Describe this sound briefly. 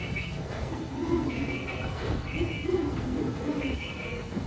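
Birds chirping and cooing.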